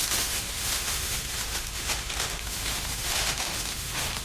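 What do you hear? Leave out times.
Thin plastic bags and the cellophane wrapping of a pack of dry rice vermicelli crinkling and rustling irregularly as hands pull the pack out and handle it.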